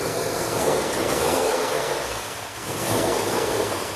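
Bridgeported Mazda 13B rotary engine in an FC RX7 running and being revved, its level swelling and falling back twice.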